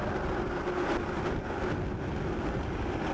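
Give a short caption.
Motorcycle cruising at about 70 km/h: wind rushing over the microphone with a steady engine note underneath.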